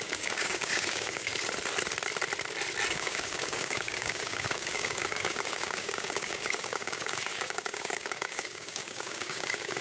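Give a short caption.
Nordic tour skates of several skaters scraping and hissing over smooth lake ice, with a dense run of small ticks from pole tips and blades striking the ice.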